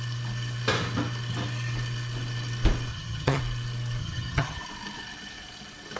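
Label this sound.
plastic packaging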